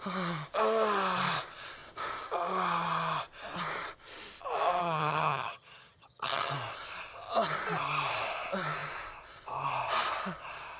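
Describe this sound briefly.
Men gasping and moaning.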